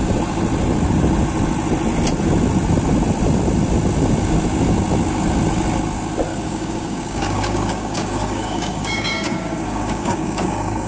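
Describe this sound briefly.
JCB 3DX backhoe loader's diesel engine running under load while the backhoe digs, its level rising and falling.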